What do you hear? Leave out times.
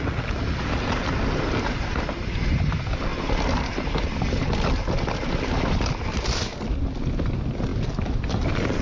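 Wind rushing over an action camera's microphone during a fast mountain-bike descent on a dry dirt trail, mixed with the rattle and scattered sharp knocks of the bike going over bumps.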